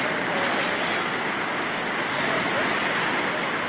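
Rain falling on the plastic-film roof of a greenhouse, a steady hiss.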